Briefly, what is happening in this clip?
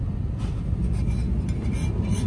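Steady low rumble of road traffic.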